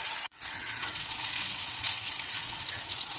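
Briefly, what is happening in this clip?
Pearl spot fish (karimeen) shallow-frying in hot oil with curry leaves, sizzling loudly.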